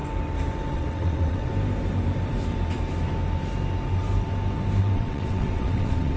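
Steady low machinery hum with a thin steady high tone running under it, and a few faint clicks.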